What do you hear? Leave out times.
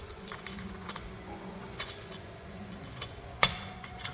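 Mostly quiet.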